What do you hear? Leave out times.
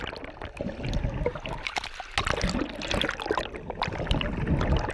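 Water churning and bubbling around a camera held close in the water as a swimmer's arms stroke through it.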